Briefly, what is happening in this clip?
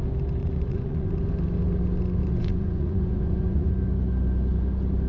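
Cabin sound of a Mitsubishi Fuso Aero Ace highway bus cruising on an expressway: steady diesel engine drone and road noise.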